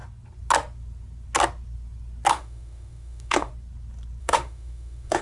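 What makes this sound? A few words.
slime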